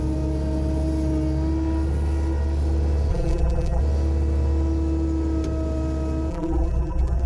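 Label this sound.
loader engine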